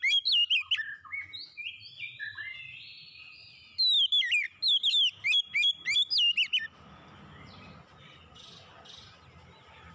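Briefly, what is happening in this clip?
Oriental magpie-robin (kacer) singing loud, ringing phrases of sharp whistled notes that sweep steeply in pitch.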